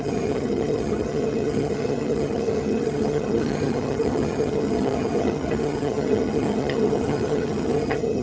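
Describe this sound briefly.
Front-loading washing machine running, its drum turning with a steady mechanical hum that grows gradually louder.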